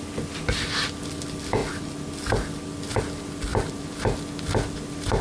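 Kitchen knife chopping a sheet of deep-fried tofu (aburaage) on a wooden cutting board. After a brief rustle of handling, about seven sharp strikes come roughly every half second, growing a little quicker, then the sound cuts off suddenly.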